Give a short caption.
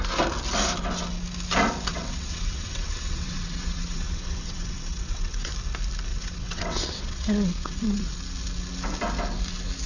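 Food sizzling on a grill, with a metal utensil clicking and scraping now and then as the pieces are moved or turned, over a steady low hum.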